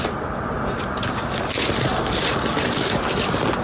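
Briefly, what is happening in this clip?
A cardboard shipping box being opened by hand: scattered sharp clicks and crackles of cardboard and packaging.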